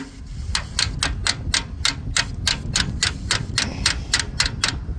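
Even, sharp metallic taps, about four a second, stopping just before the end: a hammer tapping on the valve gear of a seized Farmall M engine to free a stuck valve.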